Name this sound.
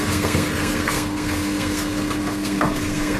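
water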